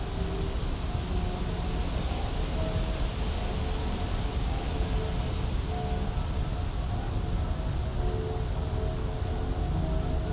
Tempelhofer Feld, Berlin, Deutschland - summer afternoon ambience
at the poplar trees, summer Sunday afternoon ambience with wind and lots of human activity in a distance
(Sony PCM D50, Primo EM172)